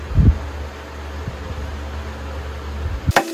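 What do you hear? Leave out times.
Many sharp clicks, knocks and rattles from cables, plugs and desk items being handled at a desktop computer.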